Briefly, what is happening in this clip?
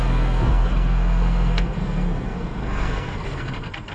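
Caterpillar crawler dozer's diesel engine running at idle.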